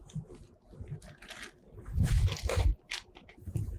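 Gloved hands handling plastic lyse reagent bottles and their zip-lock packaging: faint scattered clicks, then a short stretch of crinkly handling noise with sharp clicks and a low knock about two to three seconds in, and a few more clicks near the end.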